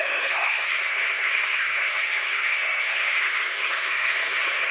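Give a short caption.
Cement mortar spray gun hissing steadily as compressed air blasts wet mortar onto a brick wall.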